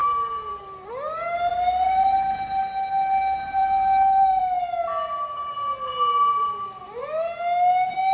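Japanese ladder fire engine's siren wailing. It climbs about 0.7 s in, holds a long high note for about three seconds, slowly falls, climbs again near the end, and cuts off suddenly just before the end.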